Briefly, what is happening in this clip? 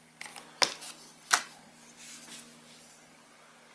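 Clear plastic packaging rustling, with a few sharp clicks and taps, as a desoldering pump is slid out of its sleeve and handled.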